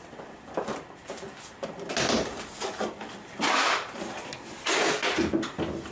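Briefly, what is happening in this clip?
A bifold closet door being handled and positioned: scattered light knocks and clicks.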